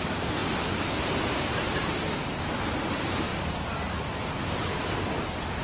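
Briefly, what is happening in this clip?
Steady wash of sea surf and wind, with wind rumbling on the microphone.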